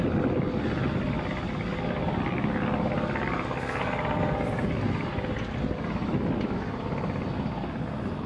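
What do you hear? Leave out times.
Velocity canard kitplane flying overhead, its rear-mounted pusher engine and propeller giving a steady drone that grows fainter as the plane flies away.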